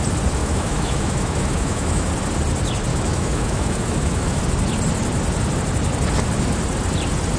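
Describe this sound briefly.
Natural field ambience: insects making a steady high chirring.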